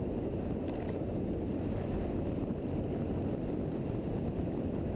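BMW R1100GS boxer-twin motorcycle riding at a steady cruising speed: steady wind noise on the mounted microphone, with the engine's low drone underneath.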